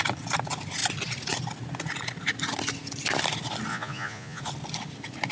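A stiff paper phonograph horn, its panels joined with tape, crinkling and crackling as hands flex and turn it, with scattered small clicks and one sharper snap a little past halfway.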